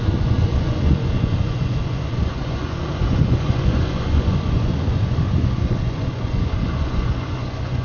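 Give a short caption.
Yamaha FZ 2.0's single-cylinder engine running at road speed under the rider, with a steady low rumble mixed with wind and road noise.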